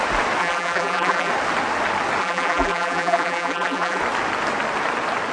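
Large concert audience applauding: dense, steady clapping that eases off slightly toward the end.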